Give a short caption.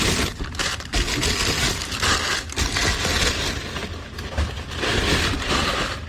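Crumpled brown kraft packing paper rustling and crinkling in a cardboard box as hands dig through it, in uneven handfuls with short pauses, with a few dull knocks.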